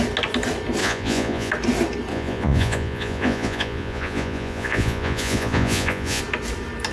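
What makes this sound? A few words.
humidifier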